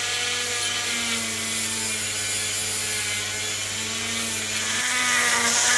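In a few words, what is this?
rotary tool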